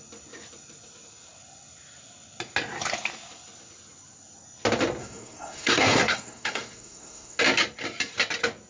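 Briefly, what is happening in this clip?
Metal spoon clinking and scraping against a stainless steel pot of boiling pork, as the foam is skimmed off the surface. The taps come in clusters.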